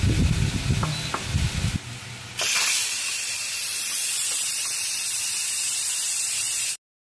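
Instant Pot Duo electric pressure cooker venting steam through its steam release valve on quick release: a loud, steady hiss that starts about two and a half seconds in and cuts off suddenly near the end. Before it come low handling rumble and a couple of light clicks.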